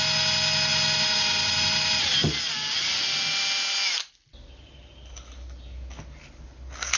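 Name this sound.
power tool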